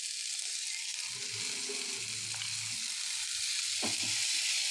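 Bitter gourd slices sizzling in hot oil in a metal kadhai as fresh oil is poured over them, the sizzle growing a little louder, while a spatula stirs the pieces.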